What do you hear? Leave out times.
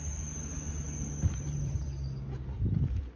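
A car engine idling with a steady low hum, joined by a thin high-pitched whine.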